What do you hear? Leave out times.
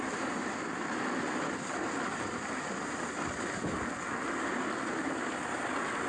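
Wind buffeting the microphone together with the hiss and scrape of sliding over groomed snow while moving downhill.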